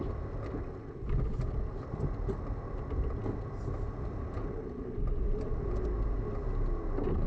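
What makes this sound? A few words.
car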